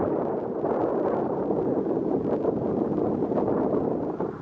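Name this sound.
wind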